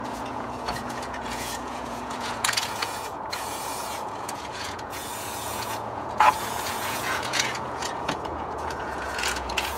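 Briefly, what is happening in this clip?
Aerosol spray paint can hissing in a series of bursts of varying length with short gaps, ending in several quick short sprays, as white and light blue paint is laid on. A sharp click.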